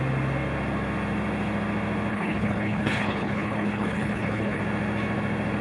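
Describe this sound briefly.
Heavy mobile crane's diesel engine running steadily through a lift, its note stepping up and down a few times, with a few faint metallic clicks.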